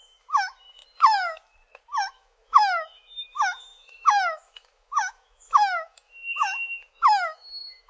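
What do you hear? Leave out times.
Resplendent quetzal calling.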